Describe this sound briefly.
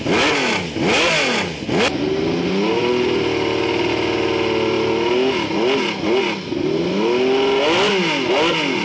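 Laverda V6 racing motorcycle's V6 engine blipped on the throttle again and again.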